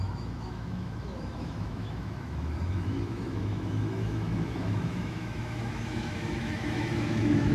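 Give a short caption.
Sydney Trains Waratah Series 2 (B set) electric train approaching and pulling in alongside the platform.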